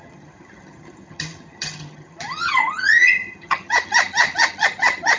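A pet parakeet calling: after two short scratchy sounds, a bending, rising whistled squawk about two and a half seconds in, then a quick run of about eight short falling chirps, roughly five a second.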